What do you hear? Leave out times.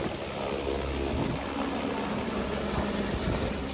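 Loud vehicle engine running under a heavy, uneven rumble.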